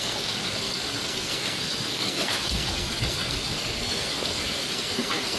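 Heavy downpour splashing steadily into standing floodwater, with a few sharper drop hits.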